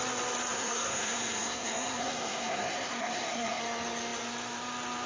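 A BlendJet rechargeable portable blender's motor running steadily as it blends a dragon fruit smoothie. It makes an even whir with a constant hum, growing slightly quieter as the contents turn smooth.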